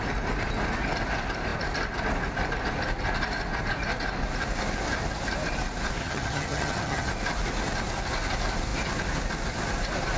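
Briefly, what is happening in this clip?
Horse-powered sweep running, its gearing, tumbling rod and belt-driven pulley jack clattering steadily as a pony walks the circle. A faint steady whine runs through the clatter.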